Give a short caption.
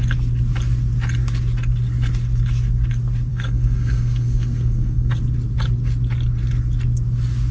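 Eating inside a car cabin: a plastic fork clicking and scraping in a plastic takeout tray and the chewing of food, many short irregular clicks, over a steady low hum.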